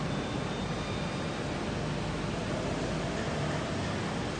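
Steady, even rush of woodworking machinery running in a large machine hall, with no single cut or stroke standing out.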